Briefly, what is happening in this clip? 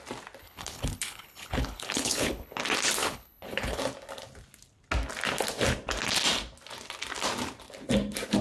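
Crunchy slime packed with small foam beads crackling and squelching as it is worked.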